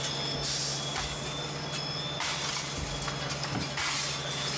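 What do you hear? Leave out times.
Fire-ground noise: a fire apparatus engine runs with a steady low drone. Several short, sharp noisy bursts rise over it, and faint brief high tones come and go.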